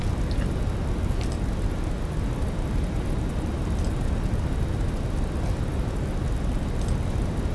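Steady low background rumble and hum picked up by the narration microphone, with a few faint clicks.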